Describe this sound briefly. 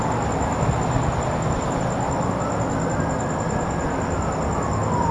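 Emergency-vehicle siren wailing slowly up and down, about two full rises and falls, over a steady outdoor hiss. A constant high insect trill runs beneath it.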